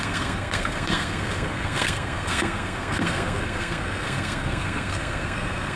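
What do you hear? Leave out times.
Spoon and fork clinking against a plate while cutting into leaf-wrapped food.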